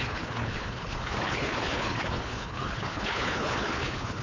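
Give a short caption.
Sea waves breaking and washing up on the beach.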